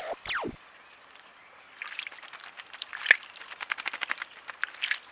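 A common blackbird bathing in a garden bird bath: irregular splashing and flicking of water from about one and a half seconds in, with one sharper slap midway. It is preceded by two loud sounds, each sliding steeply down in pitch for about half a second.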